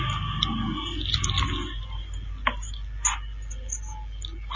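Desoldering an IGBT from an induction cooktop's circuit board with a soldering iron: faint crackling and a few light clicks and taps of the iron tip and component legs, over a low steady hum. A faint steady tone fades out about two seconds in.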